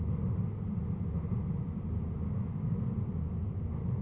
Porto, Rua da Senhora das Verdades - woman cleaning stairs
Oporto, Portugal, 13 October 2010